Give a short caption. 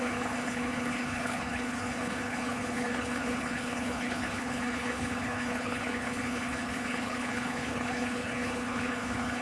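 Bosch WAQ28470GB washing machine spinning its empty drum at full 1400 rpm speed: a steady, unchanging whine over an even rush, with no rise or fall in pitch.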